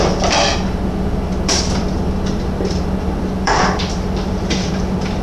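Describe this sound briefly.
Light scrapes and clicks of a spatula working cake batter out of a mixing bowl into a metal cake pan.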